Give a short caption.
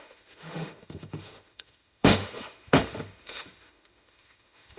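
Steel transmission parts clinking and clanking as a clutch pack in the overdrive section of a 48RE automatic transmission is taken apart by hand. The sound is an irregular run of sharp metallic knocks with short ringing.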